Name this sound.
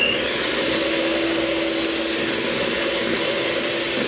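hand mixer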